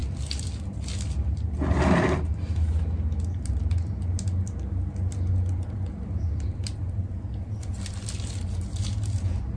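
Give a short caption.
Plastic piping bag of whipped cream crinkling and rustling as it is squeezed and twisted to pipe frosting rosettes.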